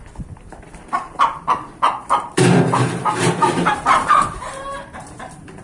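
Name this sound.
chicken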